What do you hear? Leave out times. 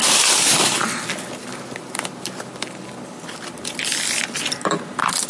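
Plastic shrink wrap being slit with a small cutter and torn off a boxed album set.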